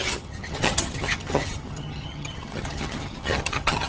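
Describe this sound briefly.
Plastic squirrel-cage blower wheel being wrenched and wiggled on its motor shaft inside the air conditioner's sheet-metal housing: clattering knocks and rattles.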